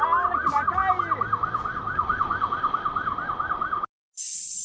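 Police siren sounding a fast yelp, about five rising sweeps a second, that cuts off abruptly about four seconds in; a short burst of hiss follows near the end.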